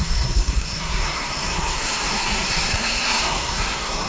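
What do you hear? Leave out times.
Electric motors and propellers of a small FPV aircraft flying low nearby.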